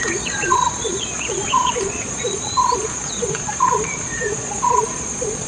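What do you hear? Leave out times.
Wild birds calling over a steady high-pitched insect drone.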